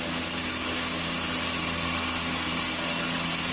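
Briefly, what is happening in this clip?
A motor-driven machine running steadily: a constant low hum with an even hiss above it.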